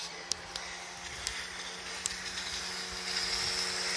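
Outboard motor of a Reef Triton 360 inflatable boat running at speed, a steady drone that grows louder near the end as the boat comes closer, with water hissing off the hull.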